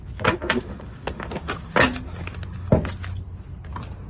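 Oracle cards being handled and knocked down on a tabletop: a few soft clicks, then two sharp taps about two and three seconds in, the first the loudest.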